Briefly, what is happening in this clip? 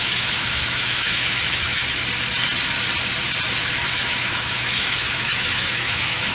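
Kimchi sizzling steadily in hot oil in a frying pan as it is stir-fried.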